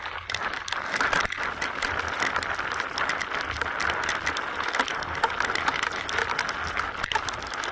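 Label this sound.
rain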